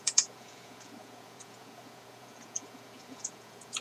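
A few faint computer-mouse clicks while browsing web pages: two quick clicks just after the start, then a few fainter ones near the end, in an otherwise quiet room.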